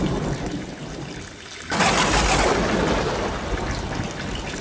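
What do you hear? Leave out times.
Rainwater pouring off the edge of a tiled roof in a thunderstorm.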